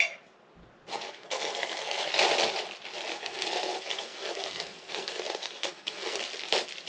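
Plastic packaging crinkling and rustling as a toy figure is unwrapped and handled, starting about half a second in and going on unevenly almost to the end.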